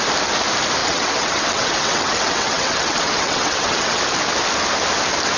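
Small mountain pocket-water creek rushing, a steady even water noise.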